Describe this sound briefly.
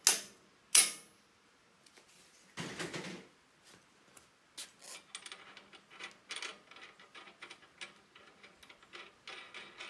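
Hand hammer striking the steel mount of a mini excavator's hydraulic thumb.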